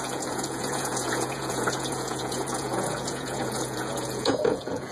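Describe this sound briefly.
Engine coolant pouring and splashing into a bucket as the water pump is pulled off a Dodge Ram's 4.7 L V8 with the cooling system undrained.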